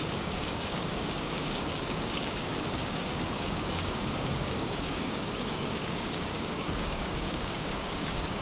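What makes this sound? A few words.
rain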